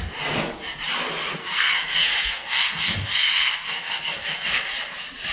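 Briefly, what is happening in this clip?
Dried joint compound on a drywall repair being scraped with a 4-inch drywall knife and hand-sanded with a sanding pad: a run of rough, scratchy rubbing strokes against the wall.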